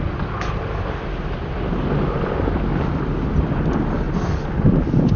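A vehicle driving slowly, with a steady low rumble of engine and tyres and wind buffeting the microphone.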